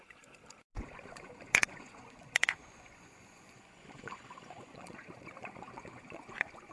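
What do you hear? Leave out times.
Muffled underwater noise heard through a dive camera's housing.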